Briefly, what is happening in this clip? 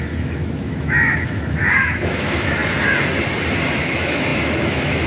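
Crows cawing.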